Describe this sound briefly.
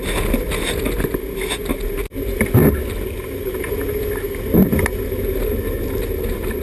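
Strong wind buffeting the microphone aboard a sailing yacht plunging through heavy seas, a steady deep rush with water and spray sweeping over the deck. Several sharp knocks stand out.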